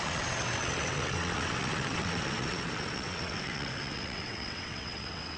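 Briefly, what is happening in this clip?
A late-1950s Chevrolet flatbed truck's engine running as the truck rolls slowly past.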